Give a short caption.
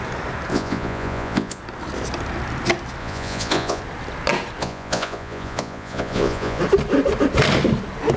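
Irregular clicks, knocks and clanks of hand tools and parts being handled during disassembly of an LS9 supercharger, with a busier clatter late on.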